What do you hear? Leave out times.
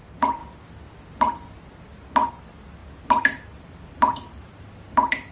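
A dripping tap.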